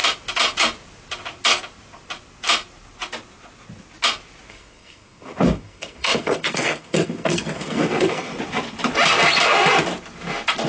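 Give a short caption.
Handling noises from fitting a wooden board against a wall.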